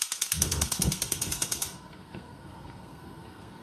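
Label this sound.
gas stove igniter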